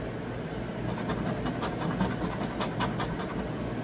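A coin-shaped scratcher rubbing the coating off a lottery scratch ticket: faint, irregular scratching.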